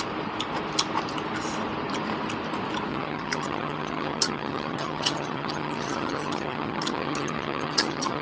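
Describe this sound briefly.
Close-up eating sounds: chewing and fingers mixing rice and curry on a plate, heard as scattered soft clicks and smacks over a steady background hiss with a faint hum.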